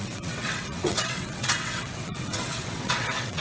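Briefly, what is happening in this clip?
Food sizzling on a Mongolian barbecue flat-top griddle.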